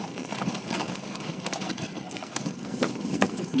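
A car driving over a rough dirt track, heard from inside the cabin: a steady low road rumble with irregular knocks and rattles as the tyres and suspension go over stones and ruts.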